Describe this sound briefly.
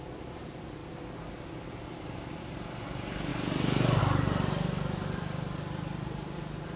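A motor vehicle passing.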